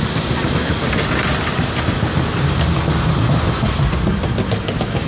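Rumble and clatter on the deck of an iron footbridge as something crosses it: a steady low rumble under many quick knocks and clicks that grow denser about halfway through.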